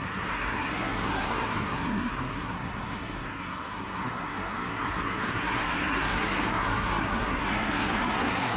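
Steady rushing wind noise on the microphone, swelling and easing slowly.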